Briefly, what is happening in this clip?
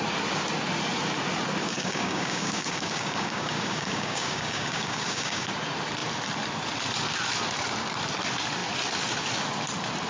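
Forest ambience with light rustling and crackling of leaves and twigs.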